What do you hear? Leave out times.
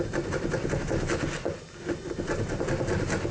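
Hand broach scraping out the tang hole in a curly maple handle block.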